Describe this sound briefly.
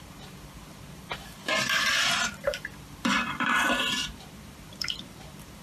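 Steel ladle clinking on a metal pot and pouring custard mixture into cups.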